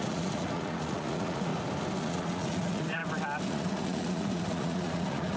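Loud steady wind and road noise inside a car at highway speed, with a loose plastic sheet over the side window flapping in the wind.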